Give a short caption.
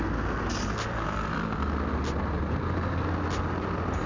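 Motor scooter pulling away from a stop and riding.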